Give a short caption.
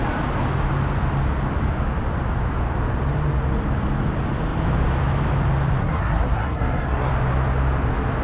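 Steady road noise of a car travelling at highway speed: a continuous rush of tyre and wind noise over a low engine drone.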